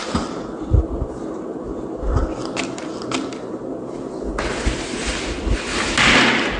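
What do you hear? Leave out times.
Two kittens play-fighting on a tile floor: scattered light taps and scratches.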